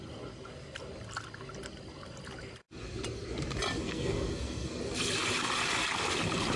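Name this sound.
water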